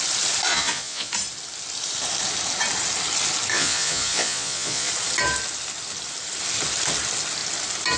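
Onions, tomatoes and garlic sizzling in oil in a non-stick kadai, with a steel spatula scraping and knocking against the pan about once a second as the softened tomatoes are pressed and stirred. The loudest knocks come a little past halfway and again near the end.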